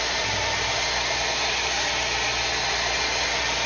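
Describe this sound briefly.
Hair dryer running steadily, a constant rush of air with a faint whine, blowing on tail light protection film to heat and soften it.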